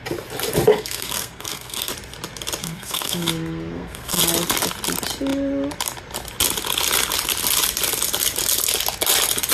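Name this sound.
plastic packet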